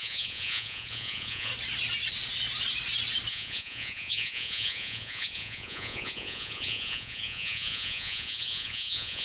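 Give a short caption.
A group of budgerigars chattering and warbling, a dense, unbroken stream of quick chirps and twitters. This is the courting warble of male budgies calling to females, the kind of chorus played to bring budgies into breeding condition.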